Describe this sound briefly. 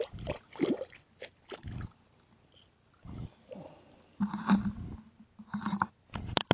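Irregular close rustling and crunching as a freshly caught brown trout is unhooked and handled in lakeside grass.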